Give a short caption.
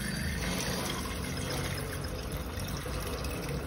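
Water poured in a steady stream from a plastic jug into a pressure cooker, splashing into the chicken and masala to make the gravy.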